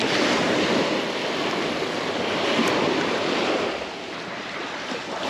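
Small surf waves breaking and washing up the sand at the water's edge, mixed with wind on the microphone. The wash swells about half a second in and again near the end.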